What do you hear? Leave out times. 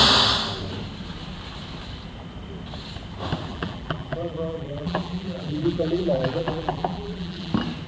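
Handheld electric tile cutter cutting through a ceramic wall tile.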